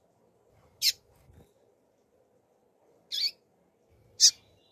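Female double-collared seedeater (coleiro) giving three short, sharp, high chip calls spread over a few seconds, the last one the loudest.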